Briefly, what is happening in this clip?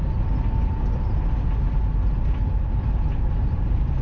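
Short school bus cruising at highway speed, heard from inside the cabin: a steady low engine and road rumble with a thin whine that wavers slightly in pitch.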